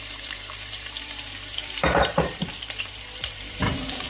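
Sliced onions sizzling as they fry in hot oil in a granite-coated pot, with a few knocks of a spatula stirring them, the loudest about two seconds in and another near the end.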